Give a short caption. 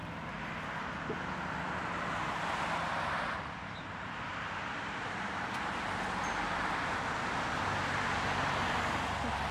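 Road traffic: cars passing one after another, each a rising and fading swell of tyre and engine noise.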